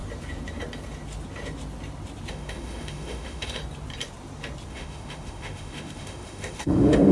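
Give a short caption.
Irregular light metallic clicks and taps of hand tools and a spanner working on a cast-iron engine block.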